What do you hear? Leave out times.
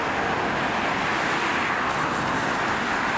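Outdoor ambience beside a river in flood, in several shots cut together: a steady rushing noise of fast-flowing floodwater mixed with road traffic. Some shots carry a low, steady engine hum underneath. Each cut brings a brief drop-out.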